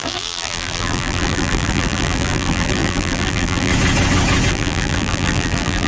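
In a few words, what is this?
car engine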